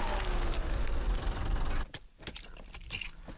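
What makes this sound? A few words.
car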